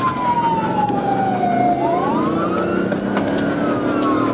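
Police car siren on a wail, slowly sweeping down in pitch, rising again about halfway through, then falling once more, over engine and road noise. The sound drops out briefly just after the start.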